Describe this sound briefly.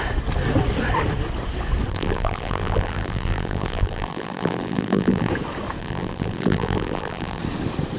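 Kayak paddling on a fast river: paddle blades splashing and knocking in irregular strokes over steady rushing water.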